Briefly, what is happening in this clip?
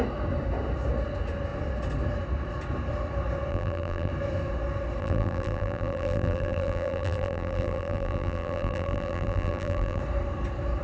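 Electric commuter train running on the line: a steady running noise with a held whine of several tones.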